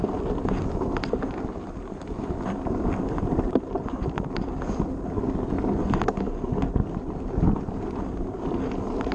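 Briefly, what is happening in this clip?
Rock Machine Blizzard 50 mountain bike ridden over a bumpy dirt trail: knobby tyres rolling and crunching over the ground, with frequent rattles and knocks from the bike, and wind on the microphone.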